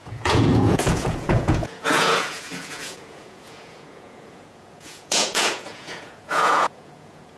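Heavy, sharp breaths in a small tiled room. Knocks and thuds come at the start, and two sharp clicks follow past the middle.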